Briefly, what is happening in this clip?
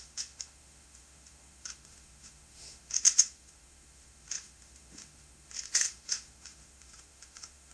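A 3x3 Rubik's cube being turned by hand to solve it, its plastic layers clicking at irregular intervals, sometimes several turns in quick succession.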